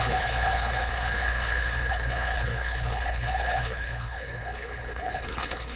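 Electric vacuum pump running steadily as it pumps the air out of a glass bell-jar vacuum chamber: a low hum with a pulsing beat about four times a second, growing gradually quieter. A few faint clicks near the end.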